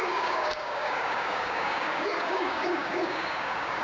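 Dogs barking: a drawn-out yelp at the start, then a quick run of about five short barks a couple of seconds in.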